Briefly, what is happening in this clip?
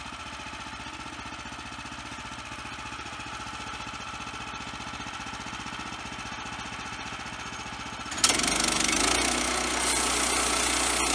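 Woodland Mills HM122 portable bandsaw mill's gas engine running steadily under load as the band blade cuts through a log.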